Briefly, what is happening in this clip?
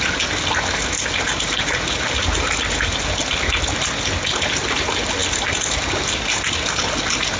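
Steady rain falling.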